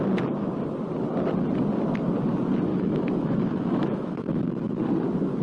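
Thunderstorm ambience: a steady, continuous rumble of rolling thunder, with a few light, sharp ticks scattered through it.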